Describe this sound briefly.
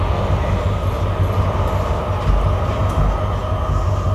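Steady low mechanical rumble in an underground metro station, with no clear rhythm or pitch.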